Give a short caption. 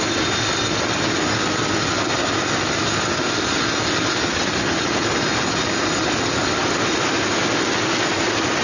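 Handheld electric circular saw ripping lengthwise along a long wooden plank: a loud, steady cutting noise that kicks in suddenly and holds an even level without a pause.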